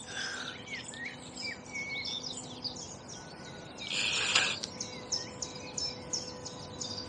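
Songbirds chirping and singing, with a quick run of repeated high chirps in the second half. A brief scratchy, noisy burst comes about three and a half seconds in.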